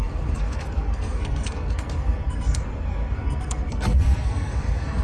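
Low steady rumble inside a car's cabin with light scattered clicks, and one sharp thump about four seconds in.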